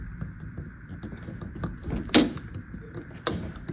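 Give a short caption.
A sliding door rolling along its track.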